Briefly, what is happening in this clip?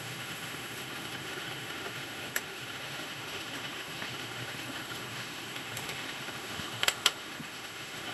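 Mushroom cream sauce simmering in a stainless steel frying pan with a steady hiss, stirred with a wooden spoon that clicks and knocks against the pan now and then.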